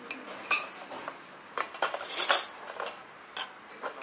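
Cutlery clinking against plates and bowls as food is served and eaten: a run of short, sharp clinks, the busiest and loudest cluster about two seconds in.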